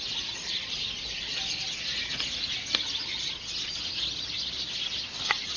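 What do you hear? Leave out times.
Bamboo roof strips being knocked into place with a hand tool.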